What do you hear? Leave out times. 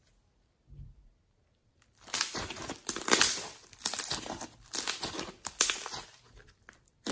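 Hands squishing, pressing and stretching bubbly green slime, with crackling pops of air bubbles and sticky squelches coming in irregular clusters.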